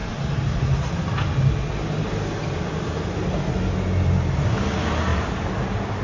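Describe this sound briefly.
A low, steady rumble.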